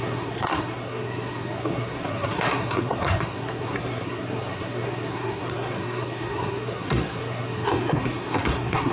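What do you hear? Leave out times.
Several sharp metallic clicks and taps, scattered irregularly, as a steel cabinet scraper clamped in a wooden holder is handled, over a steady low hum.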